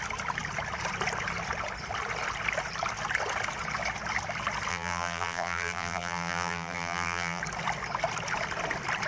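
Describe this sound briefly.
Fast-forwarded sound of a screwdriver backing out the bottom-case screws of an HP 14 laptop, with hands handling the plastic case: a dense, steady patter of small clicks and scrapes.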